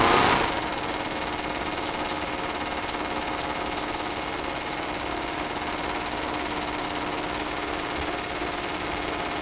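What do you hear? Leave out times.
8mm film projector running.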